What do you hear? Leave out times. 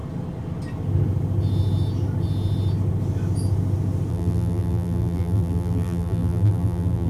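A MAN NG313 articulated bus's D2866 LUH turbocharged horizontal inline-six diesel idling at standstill.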